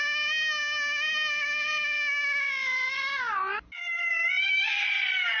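Two domestic cats yowling, one after the other: a ginger-and-white cat holds one long call that drops in pitch at the end, then, after a brief break, a white cat yowls at its own reflection in a mirror in another long drawn-out call.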